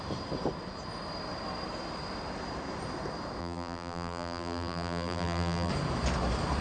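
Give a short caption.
Basel tram no. 306, a Siemens Combino, coming closer and passing.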